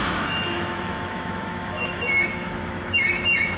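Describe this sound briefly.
Cars passing on the road close by, each one swelling up and fading away.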